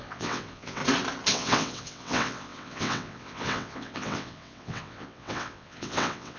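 Footsteps crunching on loose gravel at a walking pace, about two steps a second, in a vaulted stone tunnel.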